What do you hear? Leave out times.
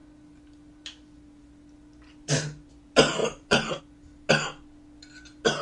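A man coughing in two fits: a long run of about a dozen short, harsh coughs, a pause.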